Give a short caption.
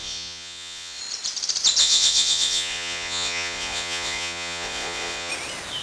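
Wild birds chirping and singing.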